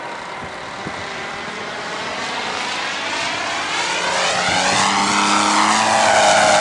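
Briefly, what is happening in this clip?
Engine and propeller of a radio-controlled Extreme Flight Extra aerobatic model plane, the note rising and falling in pitch and loudness as the throttle changes through the manoeuvres.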